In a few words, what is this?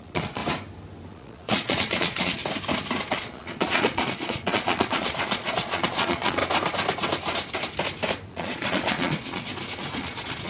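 shoe brush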